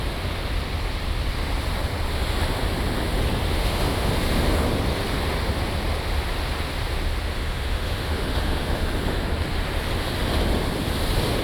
Tamsui Fisherman's Wharf, New Taipei City - On the beach
On the beach, Sound of the waves
New Taipei City, Taiwan, 5 January 2017